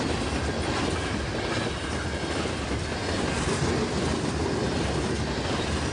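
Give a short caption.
Loaded covered hopper cars of a potash freight train rolling past: a steady rumble of steel wheels and a clickety-clack over rail joints.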